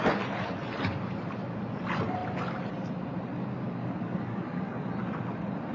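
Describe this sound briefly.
Water splashing and sloshing in a swimming pool over a steady low hum.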